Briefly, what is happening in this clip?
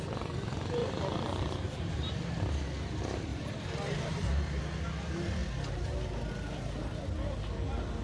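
Steady low rumble of a vehicle engine running, with indistinct voices of several people talking.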